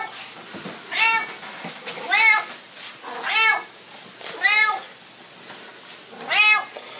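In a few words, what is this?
cat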